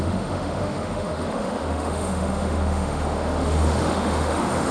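A car driving past: a steady engine and tyre rumble that grows louder about two seconds in and is loudest near four seconds.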